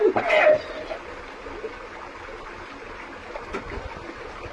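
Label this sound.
retching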